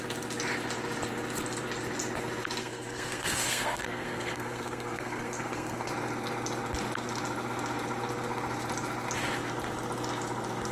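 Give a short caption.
Steady low background hum and hiss.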